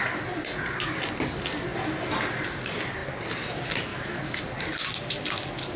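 Close-miked eating sounds: chewing and mouth clicks, with fingers mixing rice on a steel plate. Near the end a chicken bone is bitten.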